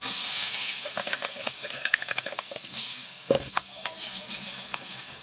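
Blended spice paste hitting hot oil in a metal wok: a loud sizzle that starts suddenly about a third of half a second in, then slowly dies down. A wooden spatula stirs it, scraping against the wok.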